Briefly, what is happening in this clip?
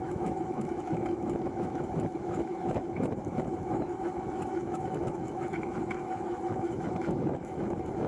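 A recumbent trike rolling along a paved path: a steady mechanical whir from its drivetrain with a constant two-tone hum, over tyre and wind noise.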